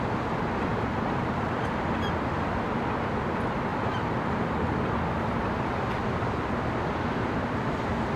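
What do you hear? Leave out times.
Steady road traffic noise: a continuous wash of passing vehicles.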